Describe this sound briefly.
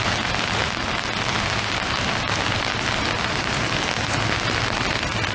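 Steady rain falling on a lake and its shore, a dense patter of fine drops.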